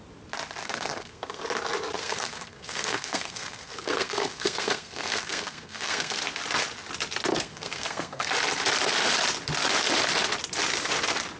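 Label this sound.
plastic bag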